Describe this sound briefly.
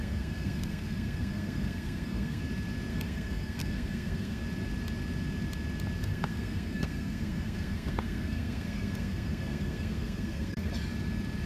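Boeing 777 cabin noise on approach: a steady low roar of the engines and rushing air, with a thin steady high whine.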